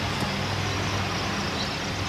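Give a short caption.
Outdoor ambience fading in: a steady hiss with a low, even hum underneath and a few faint, high bird chirps.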